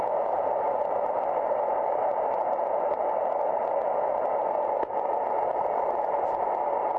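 Hallicrafters SX-71 communications receiver's audio output: a steady hiss of receiver noise, heard while it is tuned to an unmodulated 3 MHz test carrier from a signal generator and turned up for a signal-to-noise reading. One small click about five seconds in.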